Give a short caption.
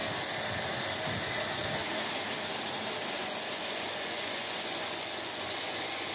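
Steady, loud whirring noise of workshop machinery running.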